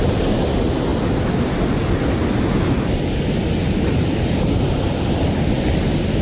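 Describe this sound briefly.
Steady rushing roar of waterfalls pouring into a lake, heard close up, with wind on the microphone.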